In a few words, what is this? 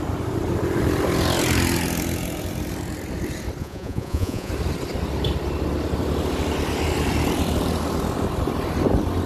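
motorcycle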